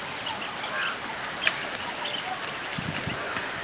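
Steady hiss of an open fire under a tray of roasting chickens, with one sharp crackle about one and a half seconds in and faint bird chirps in the background.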